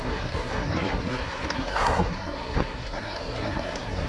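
Wind rushing over the microphone as a hardtail mountain bike descends fast on a dirt trail, with the bike rattling and a couple of brief knocks from the rough ground.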